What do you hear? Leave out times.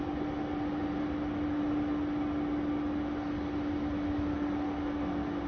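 E235-series electric train running at a steady speed, heard from inside the car: a steady hum over the rumble of the wheels on the rails.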